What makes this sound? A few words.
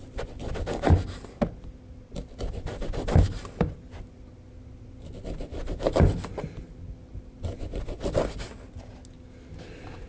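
knife chopping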